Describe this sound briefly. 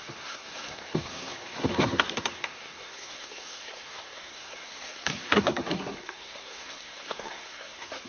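Camping gear being set into a Nova Craft canoe: a series of hollow knocks and clattering thumps against the hull.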